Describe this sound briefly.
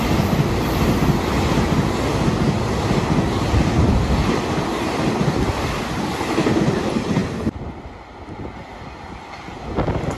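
Passenger trains passing close by at station platforms: loud rumbling running noise with wheels clattering over the rail joints and some wheel squeal. The sound is a series of separate train passes joined by abrupt cuts.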